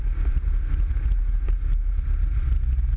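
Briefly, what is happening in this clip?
PGO 500i off-road buggy's engine running as the buggy drives along a dirt trail, heard onboard from the open cockpit. It is a deep, steady rumble whose pitch rises and falls with the throttle.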